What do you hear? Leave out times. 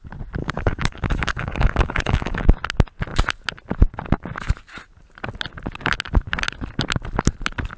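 Crunching and scraping from a camera worn by a dog as it bounds through dry, very cold snow after a thrown toy ball.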